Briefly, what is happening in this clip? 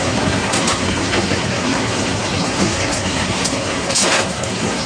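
Water running steadily.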